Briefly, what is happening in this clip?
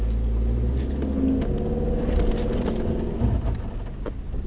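Toyota RAV4 driving up a snowy dirt trail, heard from inside the cabin: a low rumble of engine and tyres that swells and eases, with a few sharp knocks from the bumps.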